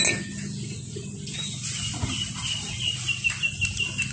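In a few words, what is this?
metal parts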